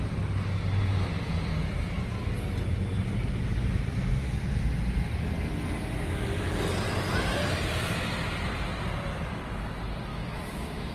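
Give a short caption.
Road traffic heard from inside a car's cabin.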